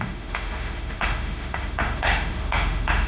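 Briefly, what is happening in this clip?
Chalk writing a word on a blackboard: a string of about ten sharp, irregular taps as each stroke hits the board.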